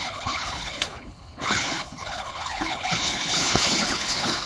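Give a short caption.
Electric motor and gear drive of a radio-controlled crawler truck whining in spurts as it climbs over creek rocks.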